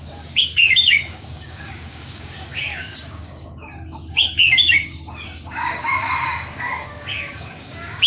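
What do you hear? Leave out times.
Caged red-whiskered bulbul of Burmese stock singing.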